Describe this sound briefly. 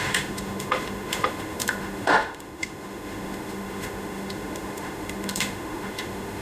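Silicone spatula scraping and tapping against a glass mixing bowl as a thick creamy mixture is emptied into a crockpot.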